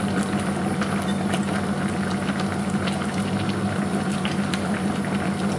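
Fettuccine in cream sauce boiling in a pan: a steady bubbling with many small pops, over a low steady hum. The sauce is at a full boil, ready for the cheese to go in and thicken it.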